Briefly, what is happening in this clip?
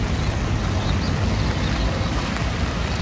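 Steady heavy rain falling, with many small drop ticks over an even hiss and a constant low rumble underneath.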